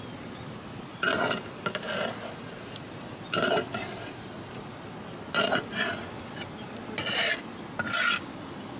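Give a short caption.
Metal ladle stirring a metal cooking pot: irregular scrapes and clinks against the pot, some ringing briefly.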